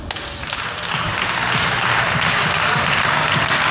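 Audience applauding: starting faint and swelling over the first second or two into steady clapping.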